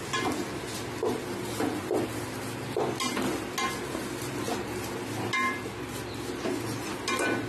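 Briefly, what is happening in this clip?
Wooden spatula stirring cooked rice and grated carrot in a nonstick pan, with irregular knocks and scrapes against the pan and an occasional short metallic clink.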